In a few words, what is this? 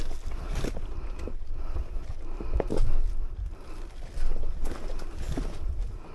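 dirt bike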